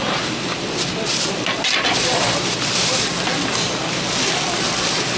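Food-stall work noise: a few sharp knocks over a steady crackling rustle, with a low hum underneath.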